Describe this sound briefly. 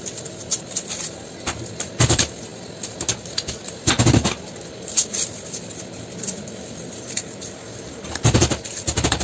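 Copper winding wire being pulled and torn off salvaged ballast coils by hand.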